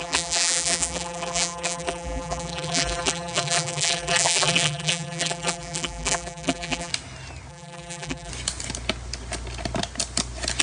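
Foil wrapper of a Panini Mosaic football card pack crinkling and tearing as it is pulled open by hand, in irregular crackles that are loudest about half a second in and again near the middle.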